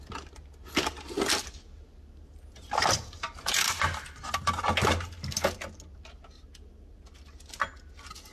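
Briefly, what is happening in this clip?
Scattered clatter, knocks and clicks of metal parts and tyres being handled and moved about.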